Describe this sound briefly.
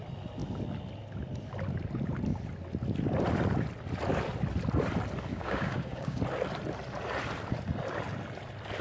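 Wind rumbling on the microphone, with water swishing and splashing in irregular rushes as someone wades through shallow sea water.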